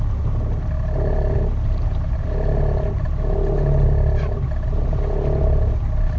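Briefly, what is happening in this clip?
A Penn International 30 trolling reel cranked steadily while fighting a hooked small tuna.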